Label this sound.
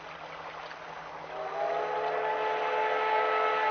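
steam whistle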